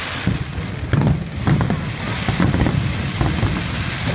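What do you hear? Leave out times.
Fireworks going off: a dense, continuous hiss and crackle, with many deep bangs of bursting shells underneath.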